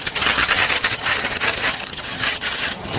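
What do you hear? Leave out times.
Aluminium foil crinkling and crackling as it is folded and crimped by hand around a brisket, in a dense, irregular run of small crackles.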